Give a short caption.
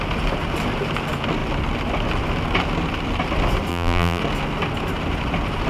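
Inside a truck cab, the steady rumble of the truck driving on an icy road, with freezing rain ticking on the windshield and roof, a few ticks louder than the rest.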